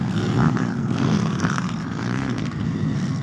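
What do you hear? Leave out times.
Several motocross dirt bike engines running steadily as the bikes race around the track.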